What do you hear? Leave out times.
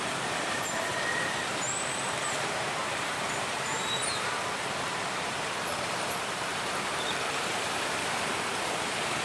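Road traffic running steadily as a medium bus crosses close by.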